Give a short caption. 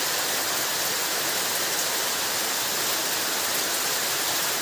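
Heavy rain falling steadily at night, a constant even hiss with no change in strength.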